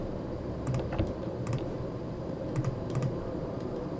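Scattered clicks from a computer keyboard and mouse, about half a dozen, some in quick pairs, faint over a low steady hiss.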